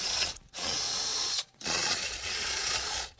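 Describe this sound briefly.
Cordless drill running in about five bursts with short stops between, with a thin steady whine in some bursts, drilling out the hole in a light-mount bracket and drilling into fiberglass.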